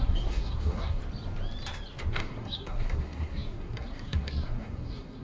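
Small birds chirping in short, scattered calls over a pulsing low rumble; the sound cuts off abruptly near the end.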